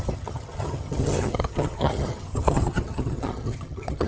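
Plastic snowmobile hood being flipped over and handled: scattered light knocks and clicks of the plastic panel, with a few dull thumps as it is set down on a padded blanket.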